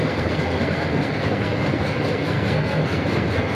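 Steady, low background noise with a faint hum and no distinct events: room tone.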